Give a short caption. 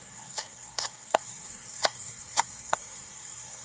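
Large kitchen knife chopping on a wooden cutting board as turmeric leaves are sliced.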